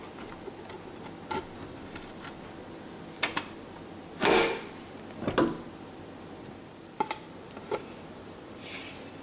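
Kitchen utensils and containers knocking and tapping on a worktop as they are handled: scattered light taps, a pair of quick knocks, then one loudest knock with a short ring, and a few lighter taps after it.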